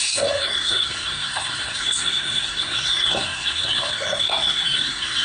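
Night insects, crickets, chirping steadily, with a very high trill pulsing in rapid, even beats. A brief sharp knock sounds just after the start and a smaller click about four and a half seconds in.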